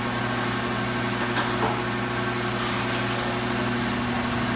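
Steady machine hum at an even pitch, with a couple of faint taps about one and a half seconds in.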